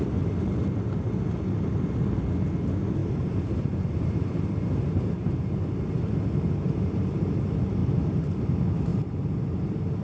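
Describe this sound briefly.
Jet airliner cabin noise during the takeoff run and climb: the engines at high power give a loud, steady rumble mixed with rushing air.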